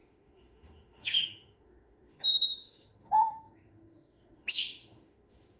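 Pet parrot giving four short, loud calls, one after another, the third lower-pitched than the rest.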